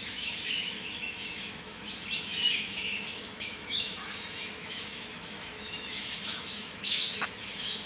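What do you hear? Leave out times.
Dense chorus of caged small parrots and finches chirping and squawking over each other without a break, with a steady low hum underneath.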